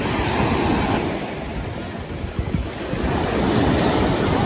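Sea surf washing onto the beach, swelling and ebbing, with wind rumbling on the microphone.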